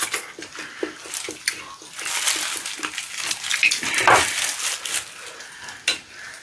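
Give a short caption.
Eating sounds at the table: chopsticks tapping and clicking against dishes, and a plastic-gloved hand pulling boiled chicken apart.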